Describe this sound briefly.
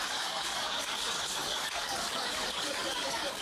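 Audience laughing loudly at a stand-up comedian's punchline, a dense crowd of laughter with no speech.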